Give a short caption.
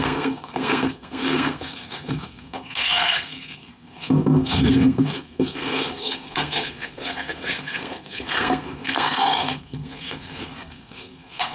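A metal spoon stirring and scraping a flour and cornstarch breading mix against the sides of a bowl, in irregular scrapes and clinks.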